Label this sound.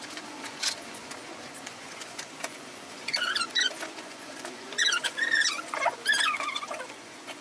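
wood squeaking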